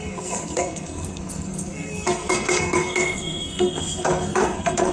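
Wooden spoon stirring thick keema with peas in an aluminium pressure cooker, knocking against the pot's metal side with short ringing clinks: a cluster of knocks about halfway through and a few more near the end.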